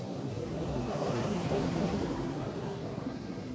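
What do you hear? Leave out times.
Ocean surf breaking and washing up a sandy beach.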